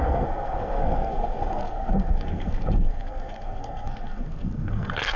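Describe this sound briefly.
Sea water sloshing and splashing against a waterproof action camera bobbing at the surface of choppy water, coming in irregular surges.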